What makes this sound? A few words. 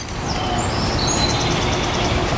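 bird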